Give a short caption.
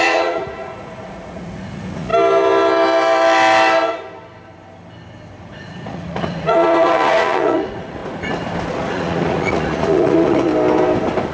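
Nathan K5LA horn on an NJ Transit ALP-45DP locomotive blowing a series of blasts for the grade crossings.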